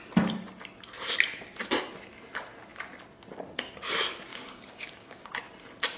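Close-up eating sounds of a person chewing soft braised pork meat and cartilage pulled off a pork leg bone: wet lip smacks and mouth clicks coming irregularly throughout.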